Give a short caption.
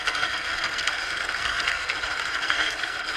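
A carbide turning tool cutting a spinning wooden spindle on a Craftsman wood lathe.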